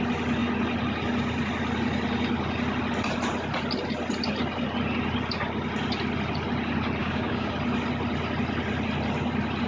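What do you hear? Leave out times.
Demolition excavator's diesel engine running steadily as its long boom pulls apart a brick building, with scattered knocks of falling debris.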